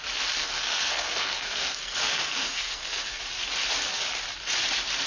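Wrapping being crumpled and rustled by hand as an item is unpacked: a continuous crinkling with uneven louder peaks.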